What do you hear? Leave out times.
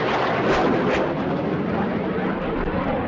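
Leonardo T-346A jet trainer's twin Honeywell F124 turbofan engines, a loud jet roar passing overhead.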